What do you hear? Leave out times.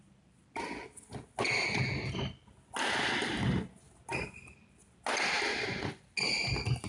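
Badminton rally.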